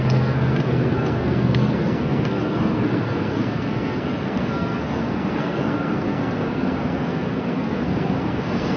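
Steady traffic noise, with a low engine hum that fades out after about two seconds. Faint, short, high bird chirps come and go through the middle.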